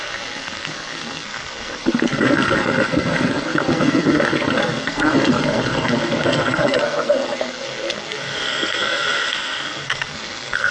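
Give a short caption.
Scuba regulator breathing underwater.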